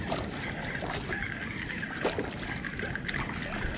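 Open-water ambience on a small fishing boat: wind and water with a steady high-pitched drone and a few light clicks.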